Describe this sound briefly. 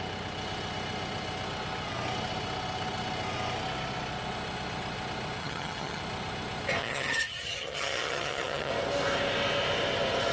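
TYM tractor's diesel engine running steadily.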